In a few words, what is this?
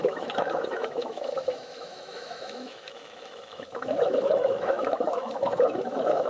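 scuba bubbles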